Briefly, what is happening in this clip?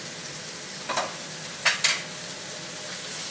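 Fillets sizzling in a stainless steel frying pan on a gas burner, a steady hiss with scattered light clinks and knocks of the pan and utensils.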